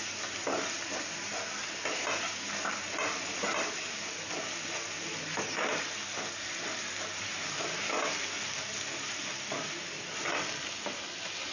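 Wooden spatula stirring onions and capsicum in a thick chilli sauce in a kadhai. Irregular scrapes and knocks of the spatula against the pan, over a steady sizzle.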